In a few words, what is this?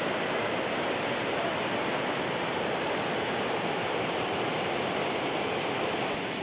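water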